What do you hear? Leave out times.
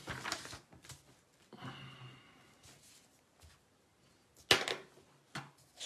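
Scattered small knocks, clicks and rustles of handling close to the microphone.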